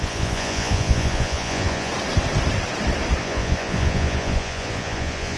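Sea waves washing onto a rocky shore in a steady hiss, with wind buffeting the microphone in irregular low gusts.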